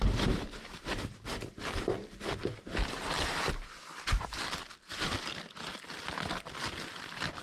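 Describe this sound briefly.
Irregular rustling and crinkling broken by many sharp knocks and thuds, as of hands-on work with materials.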